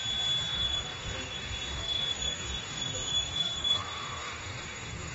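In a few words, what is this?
cicada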